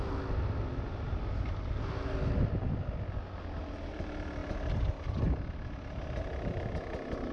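Beta RR two-stroke enduro motorcycle engine running at low revs, its pitch wavering slightly, with a strong low rumble underneath.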